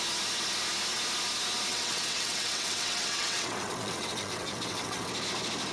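Circular sawmill blade cutting through a log: a loud, dense sawing noise reaching high up, which stops about three and a half seconds in as the cut ends, leaving the mill's engine and spinning blade running with a lower, steadier sound.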